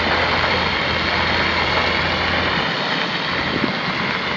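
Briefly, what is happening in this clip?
Caterpillar 3406 inline-six diesel engine of a Ford LT9000 semi truck running steadily.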